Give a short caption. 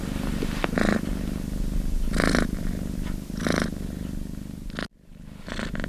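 Domestic cat purring close to the microphone.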